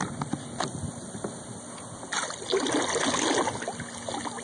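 Kayak paddle stroke through calm water: a splashing, trickling wash for about a second near the middle, with a couple of light knocks in the first second.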